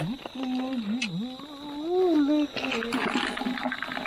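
A man's voice in a drawn-out, wavering hum lasting about two seconds, then a shorter one, with a few short clicks and knocks from hands working among wet stones in the water.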